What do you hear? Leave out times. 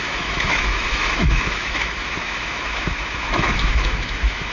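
Whitewater rapids rushing and splashing past an inflatable raft, a steady hiss of moving water with several dull low thumps.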